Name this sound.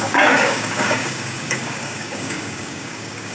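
frying food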